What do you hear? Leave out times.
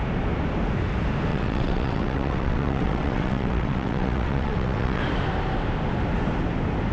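Steady road and traffic noise while travelling along a city street among motorbikes: a continuous low engine and wind rumble with no sharp events.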